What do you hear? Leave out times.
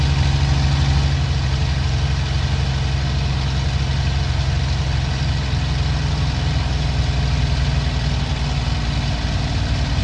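Daimler-Benz DB 605 inverted V12 engine of a Messerschmitt Bf 109G-2, heard from the cockpit, running steadily at high power of about 2600–2800 rpm after the gear is raised.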